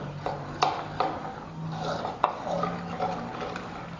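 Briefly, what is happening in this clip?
Metal spoon stirring gram flour into yogurt in a plastic bowl, scraping and clicking against the bowl in irregular strokes.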